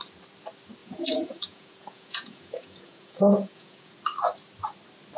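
Close-miked chewing of salad: scattered crisp crunches and small wet mouth clicks, with a brief hummed 'mm' about three seconds in.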